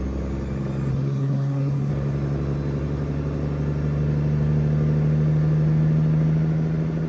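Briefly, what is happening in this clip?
Peterbilt 379's diesel engine heard from inside the cab as the truck pulls away and works up through the gears.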